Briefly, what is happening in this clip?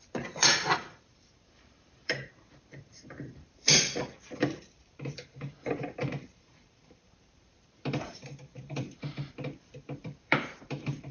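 Metal clicks and knocks of an arbor nut being threaded by hand onto the last few threads of a DeWalt DW7480 table saw's arbor, over a full dado stack.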